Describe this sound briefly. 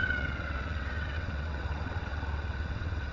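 Motorcycle engine running during a ride, picked up by an on-board camera along with wind noise.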